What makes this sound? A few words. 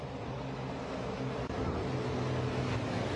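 truck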